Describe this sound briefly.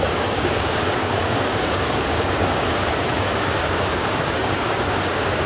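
Shallow rocky forest stream running over boulders in small riffles: a steady, even rush of flowing water.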